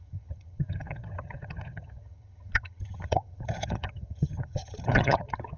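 Muffled underwater sound of a river: gurgling and bubbling water with scattered sharp clicks and knocks against the camera, the loudest stretch near the end.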